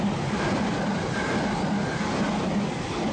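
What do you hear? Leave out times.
EF65 electric locomotive hauling a rake of unpowered Odakyu 5000 series EMU cars past.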